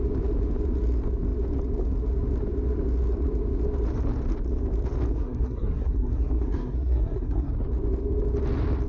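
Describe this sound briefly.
Steady rush of wind on the microphone of a handlebar-mounted camera on a road bike riding at about 40 km/h, mixed with the bike's tyres rolling on asphalt.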